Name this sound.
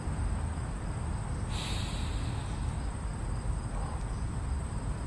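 breathing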